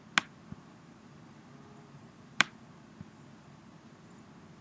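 Computer mouse clicking: two sharp clicks about two seconds apart, each followed by a softer low knock, over a faint low hum.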